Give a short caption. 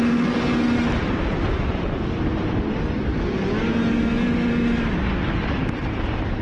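Two-stroke snowmobile engines idling with small throttle blips on a race start line.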